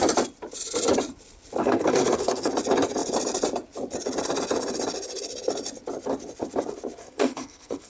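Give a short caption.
Metal stove grates being scrubbed by hand with a steel wool scrubber: irregular scratching and rubbing in stretches.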